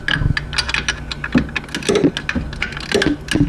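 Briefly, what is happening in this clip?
Ratchet wrench clicking in quick, irregular runs as it turns a bolt to fasten a new water pump to the engine.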